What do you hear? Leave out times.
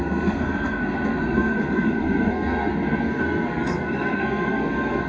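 Loaded rock-train freight cars rolling steadily past, their wheels running over the rails in a continuous rumble, with a steady high-pitched tone held over it.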